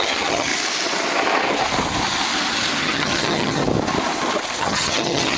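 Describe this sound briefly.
Wind rushing over the microphone of a camera carried by a snowboarder, with the board scraping over icy piste snow.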